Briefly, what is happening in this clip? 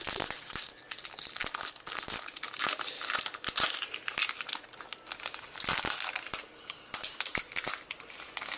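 A baseball card pack's wrapper being torn open and crinkled by hand.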